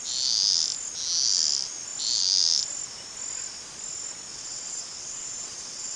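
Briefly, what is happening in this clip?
A steady high-pitched chorus of small calling animals, fast and pulsing.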